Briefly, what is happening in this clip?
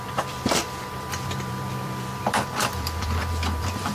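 Scattered small clicks and taps of hands fitting a battery-management cell board and its wire onto a lithium cell's terminal.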